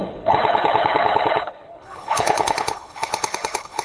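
Airsoft machine gun firing rapid full-auto bursts: fast, even rattling strings of shots, several bursts, the longest about a second.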